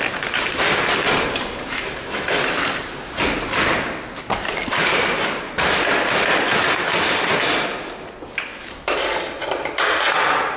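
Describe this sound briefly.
Gear being handled and packed away by hand: irregular rustling with scattered knocks and thuds throughout.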